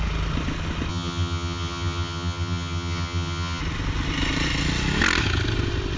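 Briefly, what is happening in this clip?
Trail motorcycle engine running and changing revs while riding over rough ground, with clattering knocks from the bike.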